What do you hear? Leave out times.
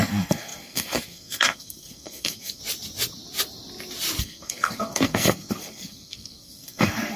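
Round hand stone worked on a flat stone grinding slab (lohoro on silauto), crushing chillies: a series of irregular knocks and scrapes of stone on stone.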